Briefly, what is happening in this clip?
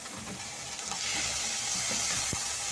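Diced onion and tomato sizzling in hot oil with fried salami in a pot while being stirred with a slotted spoon.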